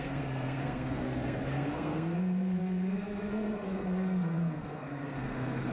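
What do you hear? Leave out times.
Rotax DD2 kart's 125 cc two-stroke single-cylinder engine running under race load.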